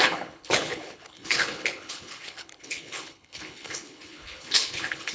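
Footsteps crunching and scuffing over debris and grit on a concrete floor, a step about every second.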